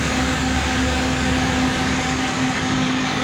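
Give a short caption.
Diesel coach idling close by: a steady drone with a fixed-pitch hum that doesn't change throughout.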